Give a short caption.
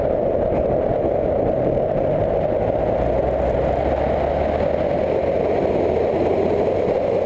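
Motorcycle being ridden along a winding road: a steady engine drone mixed with wind rush.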